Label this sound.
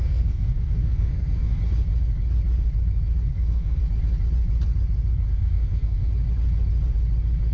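car engine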